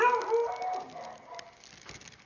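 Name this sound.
dog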